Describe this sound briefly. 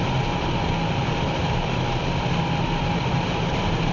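Engines of a Skater 368 Supercat racing catamaran running at race speed, a loud, steady drone heard from inside its enclosed cockpit, mixed with the rush of the hull over the water.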